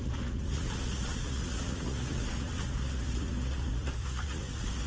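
Wind buffeting the microphone and the sea rushing past a sailing catamaran under way: a steady, even rush over a low rumble.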